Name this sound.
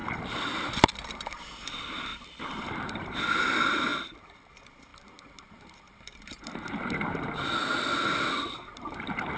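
diver breathing, boat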